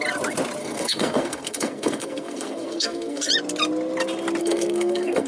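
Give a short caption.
Dogs whining, with short high squeaky whimpers, and claws clicking and pattering on a wooden floor.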